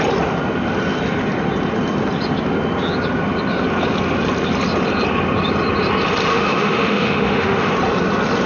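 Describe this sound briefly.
Steady low rumble of ship and harbour-tug engines.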